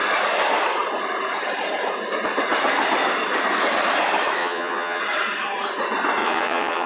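Double-stack intermodal container cars of a freight train rolling past, steel wheels running on the rails with a steady, dense rolling noise.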